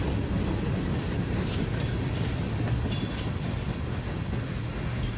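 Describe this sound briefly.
Freight cars of a mixed freight train rolling past: covered hoppers, tank cars and refrigerated boxcars, their steel wheels making a steady noise on the rails.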